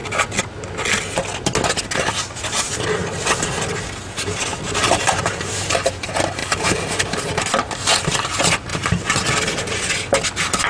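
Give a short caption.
Origami paper rustling and crinkling as fingers fold and crease it, with irregular sharp crackles throughout.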